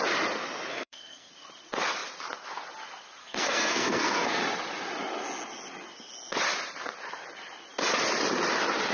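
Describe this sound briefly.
Consumer fireworks cake with 1.4-inch tubes firing shot after shot.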